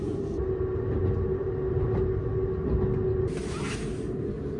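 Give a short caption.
Steady low hum of a Seibu 001-series Laview train car standing at the platform, with a few sharp clicks and rustles from the seat-back tray table and items being handled.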